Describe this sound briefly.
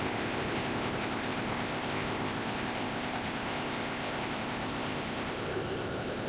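Swollen mountain stream in spate, muddy white water rushing over large boulders: a loud, steady rush of water heard from directly above the torrent.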